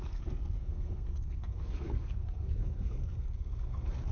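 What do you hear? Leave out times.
Kayak paddle strokes, the blades dipping and splashing in the river water, over a steady low rumble.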